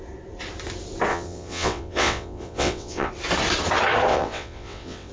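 Handling noises from a stiff paper sheet and a plastic glitter jar on a countertop: several short sharp taps and knocks, then a rustling swell of paper a little past the middle, as loose glitter is tipped from the folded sheet back into the jar.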